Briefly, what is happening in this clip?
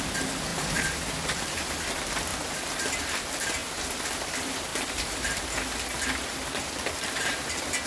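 Steady rain falling.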